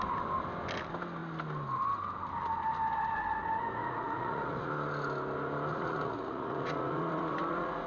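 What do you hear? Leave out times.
Car engine revving up and dropping back again and again as the car is driven hard through tight slalom turns.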